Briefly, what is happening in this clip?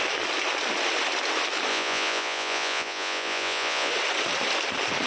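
Heavy rain pouring steadily, a dense patter of countless drops striking leaves, a thatched roof and puddled ground, with water running off the roof edge.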